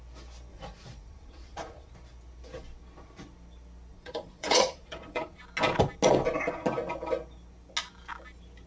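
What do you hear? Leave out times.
Kitchen clatter during cooking: irregular knocks and clinks of utensils and cookware.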